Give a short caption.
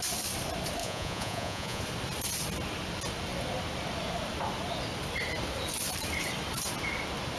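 Rabbit digging in loose sandy soil.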